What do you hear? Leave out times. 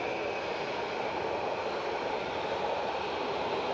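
PKP Intercity ED160 (Stadler FLIRT) electric multiple unit passing close by.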